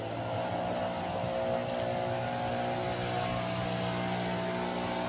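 A large engine comes in suddenly and runs steadily with a deep, even hum that does not change in pitch.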